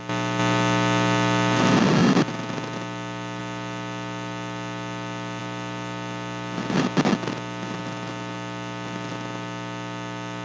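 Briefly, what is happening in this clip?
Electrical mains hum on the audio line, a steady buzz rich in overtones.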